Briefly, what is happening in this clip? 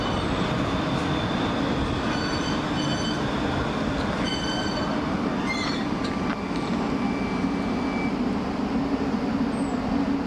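Pesa Fokstrot low-floor tram running with a steady low hum, heard first from inside the passenger cabin.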